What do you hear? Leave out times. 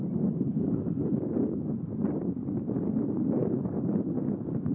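Wind buffeting the microphone: a steady, uneven rumbling noise.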